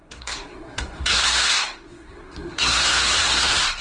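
Ryobi cordless one-handed reciprocating saw trimming a thin branch in short bursts of cutting: the first about a second in, then two more close together near the end.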